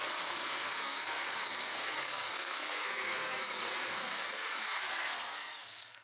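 Electric drill running a hole-cutting bit through PVC pipe, a steady whir with the rasp of the bit cutting plastic. About five seconds in it winds down and stops, the hole cut cleanly through.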